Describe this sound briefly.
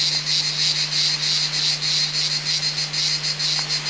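Insect chirring: a high-pitched trill of rapid, even pulses, with a low steady hum underneath.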